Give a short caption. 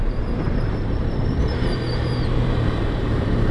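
Motorcycle engine running steadily while riding, under heavy wind rumble on the microphone.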